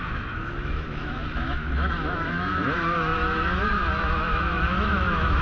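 KTM XC-W 150 two-stroke enduro engine running hard under racing throttle, heard from the rider's helmet. Its pitch rises and dips with throttle and gear changes, with a steeper rise about one and a half to two and a half seconds in.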